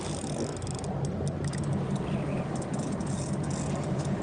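Shimano Stella SW spinning reel's drag clicking in rapid runs of fast ticks as a hooked giant trevally pulls line off the reel, over the steady low hum of the boat's engine.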